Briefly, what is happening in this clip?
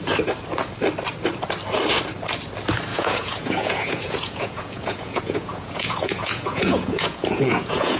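Close-up eating sounds of a person chewing soft braised meat with the mouth full: wet, sticky chewing and lip smacking in many irregular short clicks, with a few longer sucking, slurping stretches.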